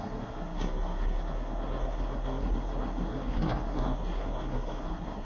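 Car driving, heard from inside the cabin: steady low engine and road rumble, with one sharp thump about three seconds in.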